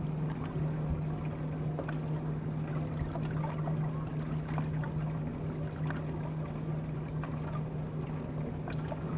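A boat motor running at a steady low speed with a constant hum, while water laps and splashes against the hull in small irregular slaps.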